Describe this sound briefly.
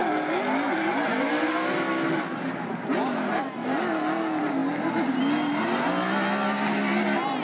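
Two drift cars sliding in tandem, their engines revving up and down with the throttle through the drift over a haze of tyre squeal.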